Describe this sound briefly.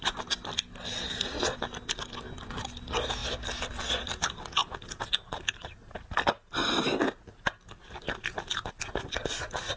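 Eating sounds: sucking marrow out of cut beef bones and chewing, a dense run of many small clicks and smacks with a few longer sucking draws.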